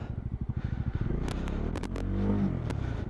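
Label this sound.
motorcycle engine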